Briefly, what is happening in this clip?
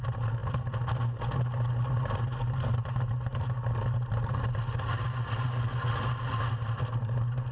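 Ice yacht sailing fast over the ice: a steady low rumble and hiss from its steel runners on the ice and the rushing wind, picked up on the hull.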